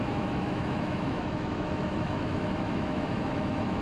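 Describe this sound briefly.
Forklift's engine and hydraulics running steadily as its tyre handler clamp rotates.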